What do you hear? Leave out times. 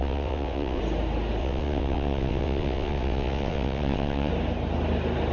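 Helicopter coming in to land, its rotors and engine making a loud, steady low drone.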